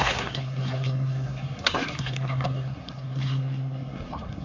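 A snook splashing at the water's surface as it is grabbed at the side of the boat: a burst of splashing at the start, another about two seconds in, and a few smaller splashes after. A steady low hum runs underneath.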